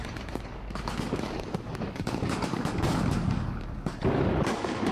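Blank gunfire from small arms: many sharp shots, rapid and irregular, overlapping each other, with a louder cluster of shots about four seconds in.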